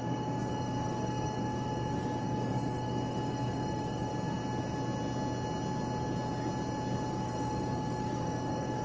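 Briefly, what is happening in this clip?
Steady cabin drone of an Embraer ERJ-145 in its climb after takeoff, from its two rear-mounted Rolls-Royce AE 3007 turbofans. It is a constant low hum with a steady whine above it, unchanging throughout.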